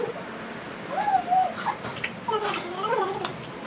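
A girl's high-pitched wordless whining cries, drawn out and bending up and down in pitch, several in a row with no words.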